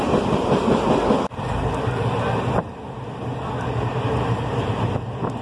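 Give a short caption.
A passenger train running at speed, heard from inside the coach by an open window: a steady rumble with rapid, regular clatter of the wheels over the rails.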